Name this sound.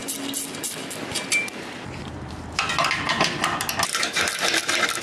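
ratchet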